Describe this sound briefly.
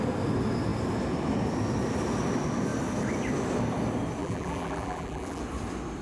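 Electric commuter train pulling out of the station: its inverter-driven traction motors whine in several tones that rise steadily in pitch as it accelerates, over the rumble of wheels on rail.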